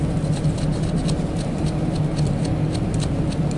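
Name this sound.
wax carving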